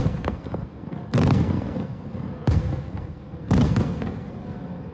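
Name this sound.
fireworks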